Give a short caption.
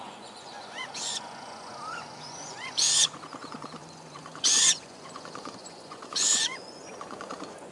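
Great grey owls calling at the nest.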